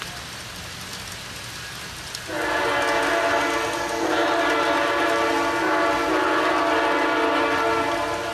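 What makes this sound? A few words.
train horn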